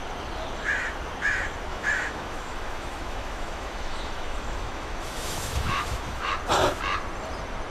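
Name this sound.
human breathing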